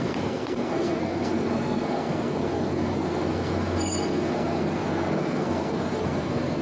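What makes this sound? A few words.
machinery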